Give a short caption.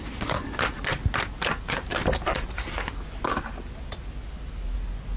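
A Dreams of Gaia tarot deck being shuffled by hand.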